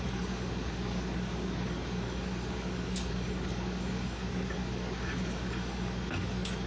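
A person drinking from an insulated metal water bottle over a steady low hum, with a few light clicks and one sharper click about six seconds in.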